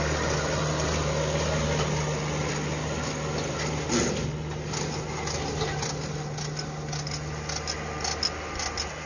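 Farm tractor's diesel engine running steadily under load with a low hum. It is towing a compost spreader whose rotating rear beaters are throwing compost out behind it.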